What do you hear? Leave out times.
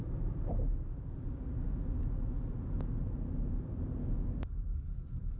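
Car driving along a road, heard from inside the cabin: a steady low rumble of tyres and engine, with a few light clicks.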